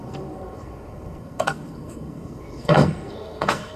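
Three sharp knocks of cookware being handled on a pickup's tailgate, the Omnia stovetop oven being packed away, the second and third louder and under a second apart.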